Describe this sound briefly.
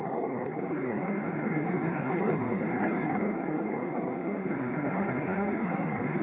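Cabin noise of a Boeing 777-300ER on approach: a steady drone of airflow and its GE90 turbofan engines, with faint steady tones running through it and the level dipping briefly a few times.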